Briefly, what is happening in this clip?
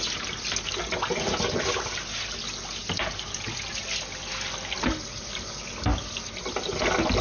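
Kitchen tap running into a stainless steel sink while bleached plastic cutting boards are rinsed and scrubbed under the stream. There are several sharp knocks in between.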